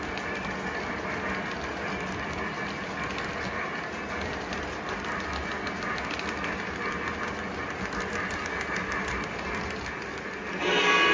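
Lionel O-gauge passenger cars rolling steadily over three-rail track with light clicking. Near the end, the Lionel Legacy Santa Fe 2926 4-8-4 locomotive's sound system sounds a loud, held multi-tone steam whistle.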